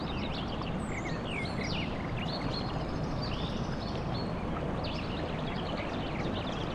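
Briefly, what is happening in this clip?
Songbirds chirping and trilling over the steady rush of a stream.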